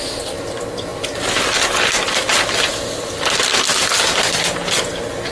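A clear plastic bag crinkling and rustling as a shirt is pulled out of it, in two bursts of handling noise, with a single click near the end.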